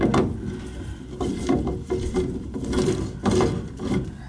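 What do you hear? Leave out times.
Plastic water filter housing bowl being screwed onto its head by hand.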